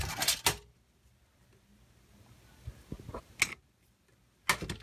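A few brief rustles and clicks, with quiet stretches between them: a short rustle at the start, a single click in the middle and another short rustle near the end.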